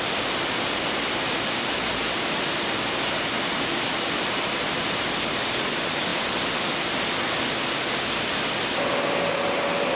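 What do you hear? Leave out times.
Steady machine noise of a rotary bottle-filling line running, an even hiss-like din.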